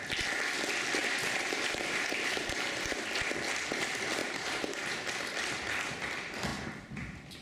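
An audience applauding, starting suddenly just after the start and dying down near the end.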